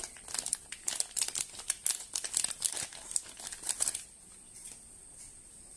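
Thin clear plastic bag crinkling and crackling as it is pulled open by hand. The crinkling stops about three and a half seconds in.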